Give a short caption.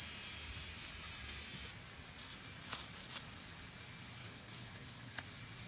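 Insects chirring in one continuous, high-pitched trill.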